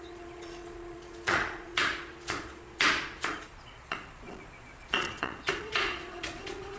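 Kitchen knife chopping shallots on a wooden cutting board: a run of sharp, irregular knocks as the blade strikes the wood, the first about a second in.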